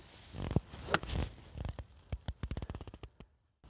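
A golf iron swung through a shot, with one sharp strike about a second in, then a run of quick faint clicks before the sound cuts off shortly before the end.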